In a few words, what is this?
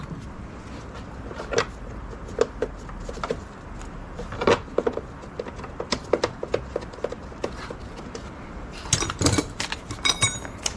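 power drill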